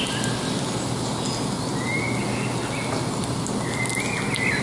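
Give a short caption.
Songbirds singing in short warbling phrases that come and go, over a faint steady outdoor background.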